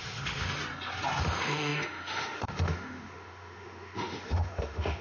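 Computer keyboard keystrokes, several separate key strikes with pauses between them, as output is paged through and a command is typed.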